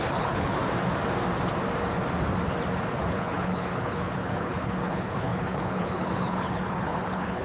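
A Boeing 747's four jet engines heard after takeoff: a steady rumble with a low hum that slowly fades as the aircraft climbs away.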